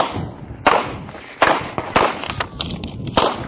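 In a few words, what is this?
pistol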